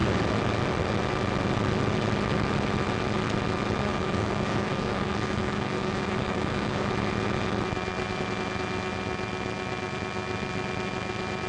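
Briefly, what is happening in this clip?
A steady mechanical drone with a constant hum, as of engines running on an airfield, on an old optical film soundtrack.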